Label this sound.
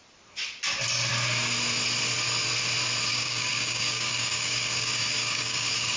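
power tool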